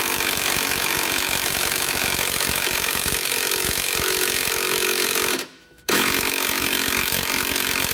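Cordless impact driver hammering as it undoes a 21 mm rear suspension bolt. It runs in two bursts, a long one and then, after a short pause about five and a half seconds in, a second one.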